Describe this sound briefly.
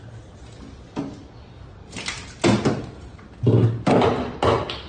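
Knocks and rattles of a toddler handling things inside an open refrigerator, its shelves, door and containers. A few light clicks come first.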